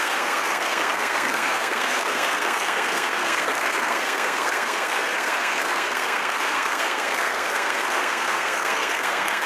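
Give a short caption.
Audience applauding steadily, a dense, unbroken clapping from many hands.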